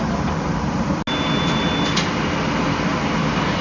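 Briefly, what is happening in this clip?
New Orleans streetcar running, heard from inside the car in heavy rain: a steady rumble and noise.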